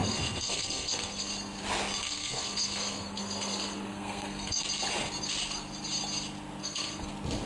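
Irregular clinks and knocks from a spring-pole tug toy as an American bulldog puppy yanks and shakes the hanging mop toy, over a steady low hum.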